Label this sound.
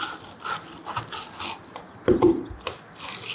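knife and shears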